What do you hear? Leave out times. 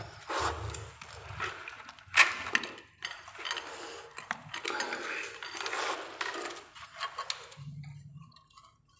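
Water splashing and sloshing in irregular bursts as a hand works in a muddy, water-filled hole around a buried PVC pipe joint.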